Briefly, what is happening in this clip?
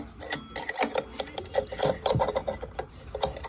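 Irregular clicks and knocks from a Howard Miller regulator wall clock's pendulum rod and brass pendulum leader being handled inside the wooden case.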